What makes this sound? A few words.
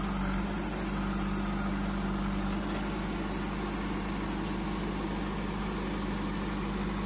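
backhoe engine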